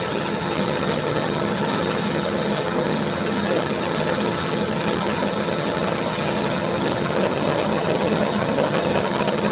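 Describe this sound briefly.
Homemade turbocharger-based turbojet engine running steadily on waste motor oil.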